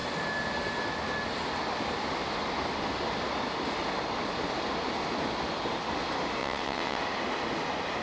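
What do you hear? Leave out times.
JR Freight container train hauled by an EF210 electric locomotive running through.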